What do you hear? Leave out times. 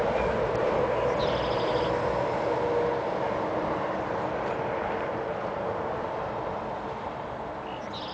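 Highway traffic on an elevated road: a truck passing.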